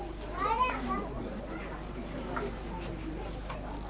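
Indistinct voices of several people talking in a room, with a higher voice rising and falling about a second in.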